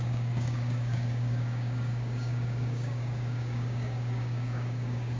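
A steady low hum runs throughout, with a single sharp click about a third of half a second in.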